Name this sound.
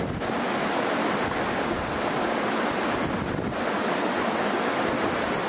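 waterfall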